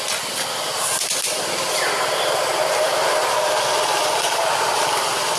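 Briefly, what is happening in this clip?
Outdoor ambience.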